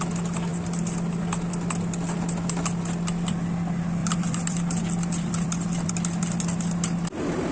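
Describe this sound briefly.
Chopsticks beating eggs in a ceramic bowl, a rapid clicking against the bowl over a steady low hum.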